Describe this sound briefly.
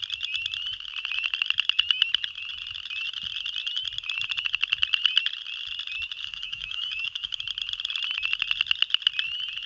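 Male boreal chorus frog (Pseudacris maculata) giving its breeding advertisement call.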